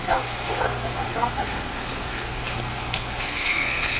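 Sleeping dachshund whimpering: a few short, high, rising-and-falling whines in the first second, the first the loudest, then a thin wavering whine near the end.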